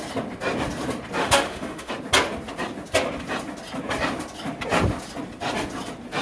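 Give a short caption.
Vintage stationary flywheel engine running slowly.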